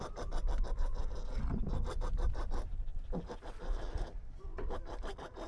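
A quick, irregular series of scratching and rubbing noises with a low rumble underneath.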